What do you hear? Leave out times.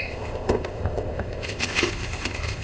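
A white cockatoo rustling and crinkling sheets of paper with its beak, in scattered bursts.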